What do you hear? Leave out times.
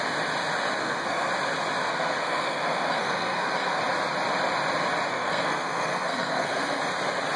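Airbus A320 jet engines running as the airliner taxis: a steady roar that grows slightly louder over the stretch.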